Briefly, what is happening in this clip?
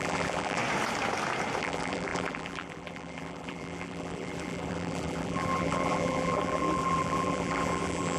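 Wind band in a soft passage.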